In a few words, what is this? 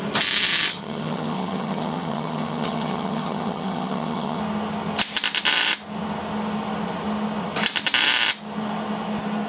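MIG welder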